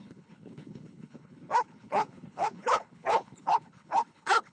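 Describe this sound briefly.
Dogs barking in quick runs of short, high barks.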